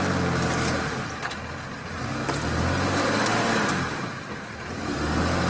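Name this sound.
pickup truck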